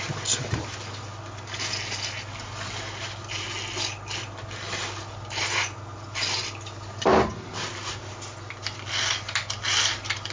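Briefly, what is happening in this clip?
Handling sounds from cleaning a small brushed motor from a cordless screwdriver: paper towel rustling and small scattered clicks and knocks.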